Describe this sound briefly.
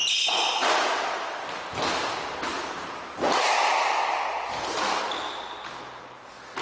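Squash rally.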